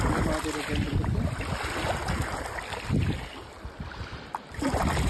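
Small waves lapping and washing over a pebble and rock-slab lakeshore, with wind buffeting the microphone. The wash swells about two and a half seconds in and again near the end.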